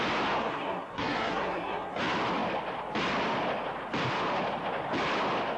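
Valkiri 127 mm multiple rocket launcher ripple-firing: six rockets launch one after another, about one a second. Each launch is a sudden rushing blast that carries on until the next.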